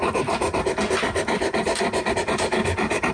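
A Great Pyrenees panting fast and evenly with its open mouth right at the microphone.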